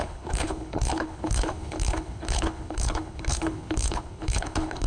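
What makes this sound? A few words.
ratchet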